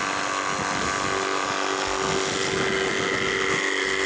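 Spyra 2 water gun's electric refill pump running as it draws water in through the nose to fill the tank, a steady motor hum. A stronger tone comes in about a second in and a higher whine joins about two seconds in.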